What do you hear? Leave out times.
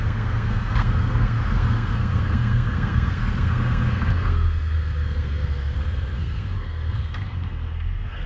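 Motorcycle engine running while riding, with a steady low engine note.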